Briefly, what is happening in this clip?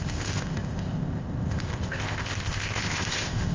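Clear plastic bag crinkling and rustling in bursts as grey plastic model-kit sprues are handled inside it and pulled out.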